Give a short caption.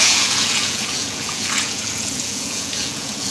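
Sugar syrup bubbling in an iron wok as a thick fruit paste of ground dried apricot, dried plum and tamarind is added and stirred in with a spatula, giving a few brief sloshing noises over a steady low hum.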